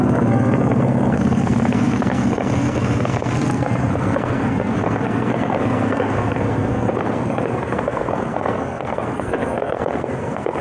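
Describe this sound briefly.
Distant aerial fireworks display: a dense, continuous run of bangs and crackles from bursting shells.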